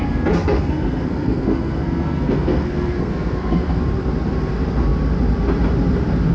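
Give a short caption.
Nankai Shiomibashi Line electric train running on the rails, a steady heavy rumble with a motor whine that slowly rises in pitch as the train gathers speed.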